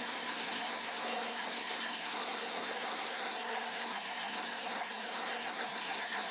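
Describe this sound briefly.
A 10-inch Logan metal lathe running under power feed while a high-speed steel tool bit cuts a steel part. It makes a steady high whine over a fast, even mechanical clatter.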